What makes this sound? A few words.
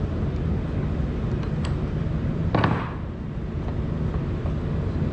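gear puller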